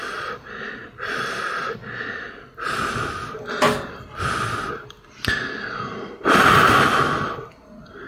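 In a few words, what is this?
breathing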